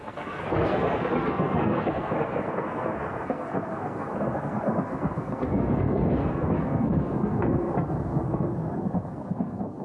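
Thunder: a sharp crack about half a second in opens a long rolling rumble, which swells again with crackling about five and a half seconds in, fades and then cuts off suddenly.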